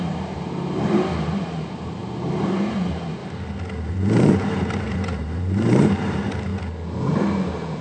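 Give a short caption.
Alfa Romeo Montreal's 2.6-litre quad-cam V8 revved in about six short blips, each rising and falling in pitch.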